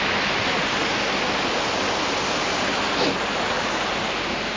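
Steady, loud rush of falling water from a waterfall.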